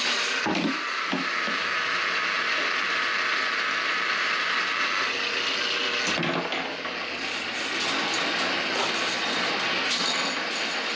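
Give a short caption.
Drain auger (snake) running its cable into a grease-clogged kitchen drain line, a steady mechanical rattle with a faint held whine.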